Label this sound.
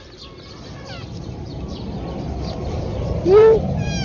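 kitten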